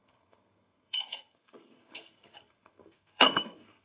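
White ceramic mug clinking against a hard surface: two light clinks a little after a second in, a few softer knocks, then a louder clink and knock near the end as it is set down.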